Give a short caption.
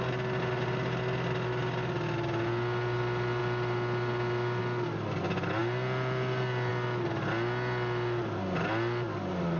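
Ski-Doo Elan 250 twin-cylinder two-stroke snowmobile engine running steadily as the sled rides along the trail, its pitch dipping and picking up again a few times with the throttle.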